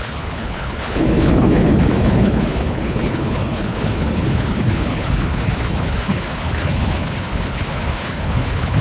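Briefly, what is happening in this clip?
Heavy rain falling steadily.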